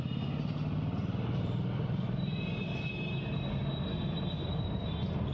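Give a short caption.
Loud, steady mechanical rumble of passing heavy traffic.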